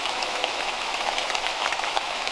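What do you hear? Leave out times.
Heavy rain pouring down.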